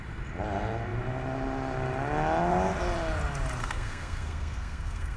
Binckhorst, Laak, The Netherlands - Tuned car
Tuned car recorded using DPA mics (binaural) and Edirol R-44
2 March 2012, 17:30